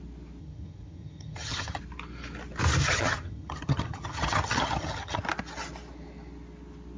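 Hot Wheels blister-carded cars being handled and shuffled: crinkling of the plastic blisters and rustling of the card backs, with sharp clicks and a dull thump about three seconds in. The sound comes in several bursts between about one and a half and six seconds in.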